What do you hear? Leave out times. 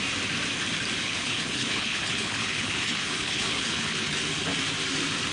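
N-scale model trains running on the layout's track: a steady hiss of small wheels rolling on rails, with a faint low hum at times.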